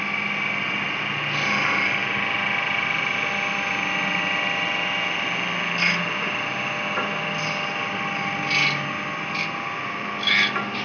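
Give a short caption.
Plywood knife grinder running: the grinding head's electric motor gives a steady hum with a whine of several held tones as it works along a long veneer peeling knife. Short, sharp scraping sounds come and go at irregular intervals.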